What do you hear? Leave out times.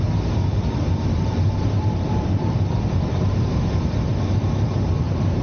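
Steady airflow noise and a low engine drone inside a glider cockpit under tow.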